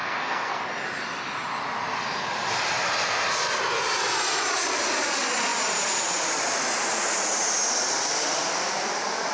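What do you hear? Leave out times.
Boeing 737 jet airliner on final approach passing low overhead.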